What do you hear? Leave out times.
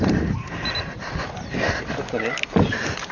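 Indistinct low voices with a few sharp knocks and clicks.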